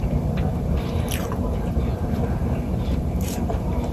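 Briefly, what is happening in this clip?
Close-miked eating sounds: quiet chewing and scattered soft, crunchy clicks as a piece of battered fried catfish is torn apart by hand and eaten.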